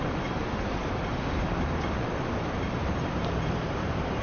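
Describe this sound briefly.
Steady city street traffic noise.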